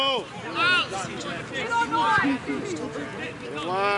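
Voices shouting across an open sports field: several separate, unintelligible calls from players and spectators, the loudest right at the start and about a second in.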